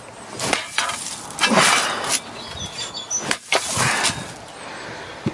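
A few sharp cracks or knocks, the loudest about three seconds in, with short crunching rustles between them.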